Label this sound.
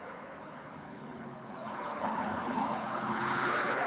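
car engine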